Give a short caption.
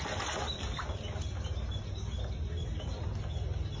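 An owl bathing in a metal basin of water: splashing and beating its wings in the water in several bouts, with quieter moments between them, over a steady low rumble.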